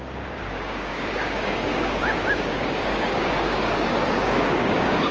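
Sea surf on a sandy beach: the rush of waves breaking and washing up the shore, swelling steadily louder toward the end. Two short high chirps cut through about two seconds in.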